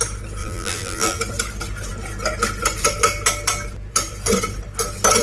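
Wire hand whisk clicking and scraping against a glass mixing bowl as it beats a thick liquid mix of milk, oil and date syrup, with light clicks about four a second.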